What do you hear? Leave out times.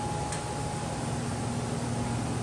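Steady drone of a Holz-Her Dynestic 7532 CNC nesting router and its shop machinery running, with a constant whine over a low hum.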